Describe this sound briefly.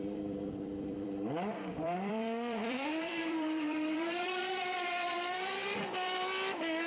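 Open-cockpit sports-prototype race car engine, loud and close.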